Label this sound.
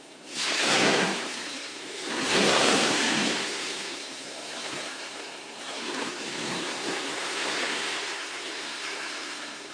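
sea waves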